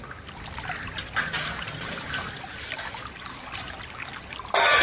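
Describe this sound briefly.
Water trickling, pouring and splashing as stainless steel pots and bowls are hand-washed in a large steel basin of soapy water, with light clinks of steel on steel.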